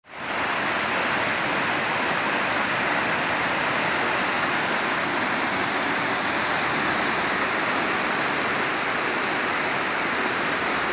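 Steady rushing of a swollen, flooding river, an even noise that starts just after a brief dropout and holds without a break.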